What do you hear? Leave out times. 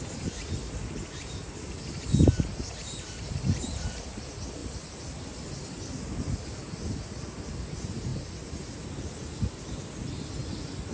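Outdoor ambience.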